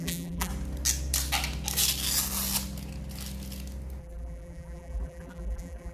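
Thin clear plastic packaging crinkling, with sharp clicks from fingers on a hard clear plastic drive enclosure; the crinkling is densest from about a half to two and a half seconds in, then the handling goes quiet.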